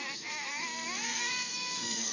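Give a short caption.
Gas chainsaw running and cutting tree limbs, its engine pitch rising and falling over and over as it is revved and loaded in the wood.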